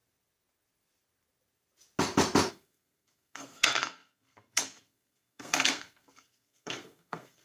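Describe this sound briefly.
A bar clamp being released and wooden boards knocking and scraping as they are unclamped and lifted apart: about seven short, separate clunks and scrapes with quiet gaps between.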